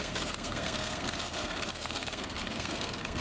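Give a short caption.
Metal wire shopping cart being pushed across parking-lot asphalt, its wheels and basket rattling in a continuous, dense rattle.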